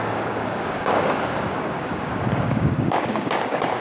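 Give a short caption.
Fireworks going off.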